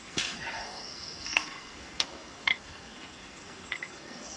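Scattered sharp clicks and light knocks, about five, some with a brief metallic ring, from bucksaws with aluminium and wooden frames and steel blades being handled and lifted. Faint high chirps sound in the background.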